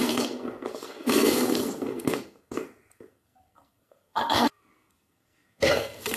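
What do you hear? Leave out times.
Water being vomited back up from a person's mouth in gushes that splash down.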